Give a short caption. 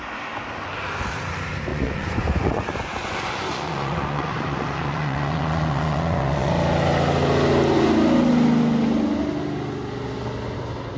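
Semi trucks passing with their compression-release engine brakes (Jake brakes) on: a loud, even, rapid exhaust chatter.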